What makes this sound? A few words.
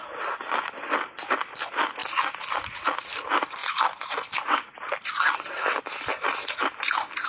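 ice chewing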